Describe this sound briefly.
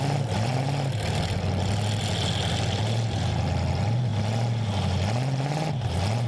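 Demolition derby car's engine running loud through short upright exhaust pipes, close to the microphone, revved up and down again and again between spells of steady running.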